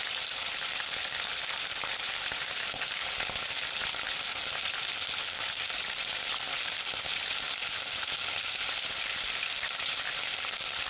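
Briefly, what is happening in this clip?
Spiced minced mutton (keema) frying in oil in a wide metal pot, a steady sizzle, while a wooden spatula stirs it and now and then knocks or scrapes against the pot. The oil has separated and risen to the top, the sign that the masala is fully cooked.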